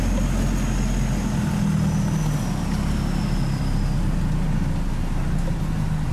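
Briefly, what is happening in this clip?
Off-road 4x4 engine and drivetrain running steadily at low speed, a continuous low rumble heard from inside the cabin.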